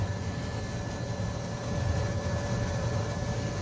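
Steady low background hiss and hum of a workshop, with a faint click near the end.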